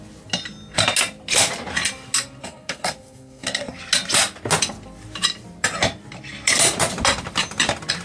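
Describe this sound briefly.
Sharp metal clinks and knocks from hand tools working a tight sprocket carrier loose from a motorcycle's rear wheel hub. They come in irregular bursts with short pauses between.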